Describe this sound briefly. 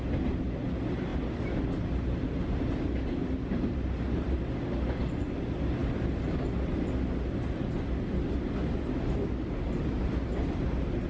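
JR Shikoku KiHa 40 diesel railcar running, heard inside the passenger cabin: a steady low engine and rolling noise.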